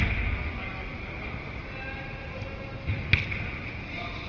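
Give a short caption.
A football being kicked or striking the boards.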